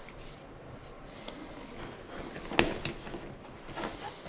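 Test leads and crocodile clips of an electrical tester being handled and sorted: light rustling with a few sharp clicks, the loudest a little under three seconds in.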